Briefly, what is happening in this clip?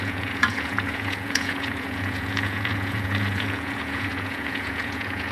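Food sizzling in a hot pan while being stir-fried, with frequent sharp clicks and scrapes of a utensil against the pan over a steady low hum.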